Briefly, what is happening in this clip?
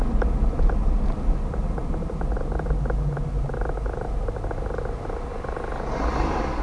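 Car engine and tyre rumble heard from inside the cabin by a dashcam as the car pulls away and drives along a street, with small scattered clicks.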